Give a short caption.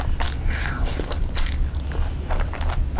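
Close-miked eating: a person biting and chewing saucy chicken and flatbread, a dense run of small wet clicks and crunches, over a steady low hum.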